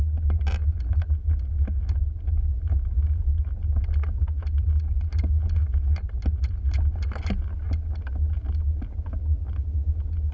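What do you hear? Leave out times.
Steady low rumble of wind on the microphone, with irregular clicks and rattles from the microlight trike's frame as it is moved by hand along the tarmac on its punctured nosewheel tyre, engine stopped.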